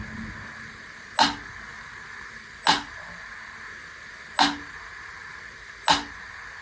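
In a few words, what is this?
metronome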